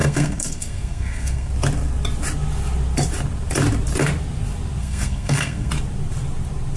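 Metal spoon stirring dry gram flour mixed with spices in a stainless steel bowl: irregular scraping and clicking of the spoon against the bowl, with two louder clinks about four seconds in.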